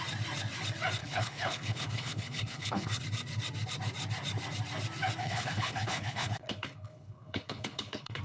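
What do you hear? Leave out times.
Hand bow saw cutting across a weathered tree-stump log in rapid back-and-forth strokes.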